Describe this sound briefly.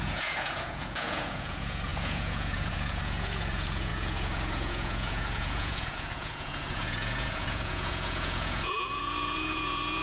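1924 Ford Model T's four-cylinder engine running steadily as the car is driven off a trailer.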